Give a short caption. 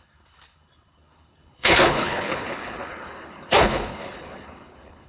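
Gunshots.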